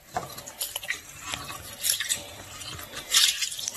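Raw rice grains being rubbed and stirred by hand in a bowl of water: faint, irregular little swishes, squishes and grainy clicks.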